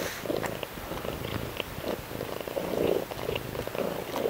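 Domestic cat purring faintly, the purr swelling and fading in a steady rhythm with its breathing. Faint small clicks come from its tongue as it licks its paw.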